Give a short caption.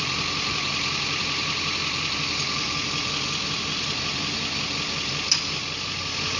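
Case backhoe loader's diesel engine running steadily at idle.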